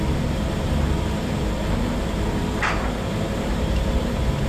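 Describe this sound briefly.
An engine idling steadily, a low hum that holds one pitch throughout.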